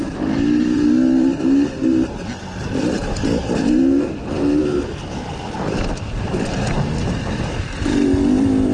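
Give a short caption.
Dirt bike engine revving up and easing off again and again, its pitch climbing with each burst of throttle.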